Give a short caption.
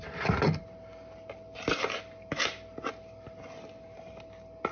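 A fork scraping and knocking against a mixing bowl as batter is spooned into a metal muffin tin: a few short clicks and scrapes.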